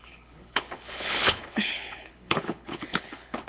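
A grocery bag rustling as items are packed back into it, with a longer rustle about a second in and a shorter one near two seconds. A few light knocks follow as packages are handled and set down.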